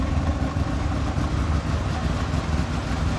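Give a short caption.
Carbureted Chevy 350 small-block V8 of a 1974 Corvette Stingray idling steadily.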